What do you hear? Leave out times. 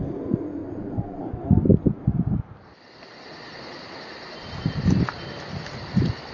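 Outdoor ambience: irregular low thumps and rumbles, like wind buffeting the microphone.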